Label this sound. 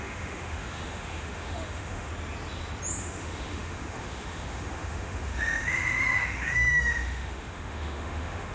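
rooster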